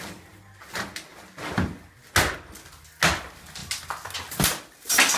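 Old plaster being pried off a wooden lath ceiling and falling, as a run of about eight irregular cracks and crashes with the longest near the end.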